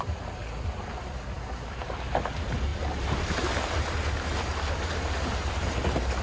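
A car rolling slowly through a shallow stream crossing: water rushes and splashes around the tyres, growing louder about halfway through, over the low steady hum of the engine. Wind buffets the microphone.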